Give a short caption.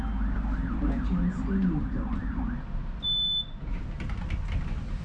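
Electric tram running, heard from inside the car: a steady low rumble of the wheels on the rails.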